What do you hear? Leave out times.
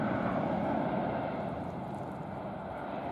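Jet engines of a three-engined McDonnell Douglas freighter running as it rolls along the runway.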